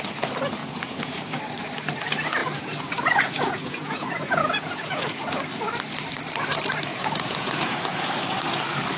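Footsteps on a dry dirt-and-stone path, many short irregular scuffs and crunches, with faint bird calls in the background.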